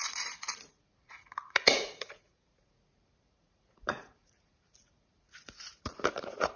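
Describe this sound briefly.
Hands handling small plastic slime containers and tipping confetti sprinkles onto slime in a glass bowl: scattered clicks, scrapes and crackly rustling bursts with silent gaps between them.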